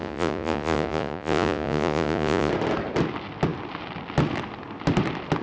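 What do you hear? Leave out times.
Aerial fireworks going off in a rapid barrage.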